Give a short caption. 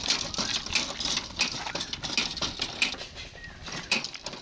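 GT Shakti rolling seed dibbler (token planter) being pushed over gravelly soil.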